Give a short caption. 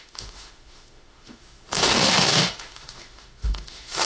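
A tarot deck being shuffled by hand: a few short bursts of card noise.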